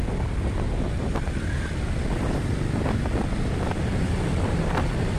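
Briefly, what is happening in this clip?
Wind rushing over the microphone of a moving Kawasaki Ninja 650, with the motorcycle's engine and road noise underneath.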